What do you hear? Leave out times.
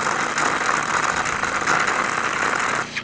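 Jura Z8 super-automatic espresso machine brewing a latte: the pump and milk system run with a steady hiss while espresso and frothed milk pour into the glass at once.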